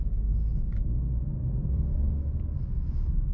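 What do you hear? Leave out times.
Jeep Avenger's 1.2 turbo petrol engine and its tyres on the road, a steady low rumble as the car drives along. Many short sharp clicks and knocks are scattered through it.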